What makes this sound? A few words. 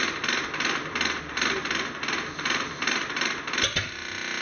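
car starter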